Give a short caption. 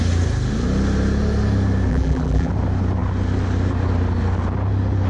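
Can-Am Outlander 1000 ATV's V-twin engine running steadily while riding along a dirt trail.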